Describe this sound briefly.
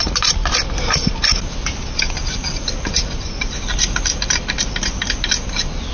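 Machete chopping at a thin wooden pole.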